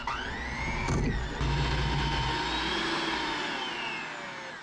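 Electric hand mixer beating cream cheese and ricotta in a glass bowl: the motor whine rises as it starts, with a knock about a second in, then runs steadily with its pitch slowly sagging under the thick mixture until it stops near the end.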